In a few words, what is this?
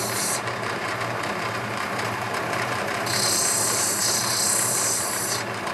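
grinding wheel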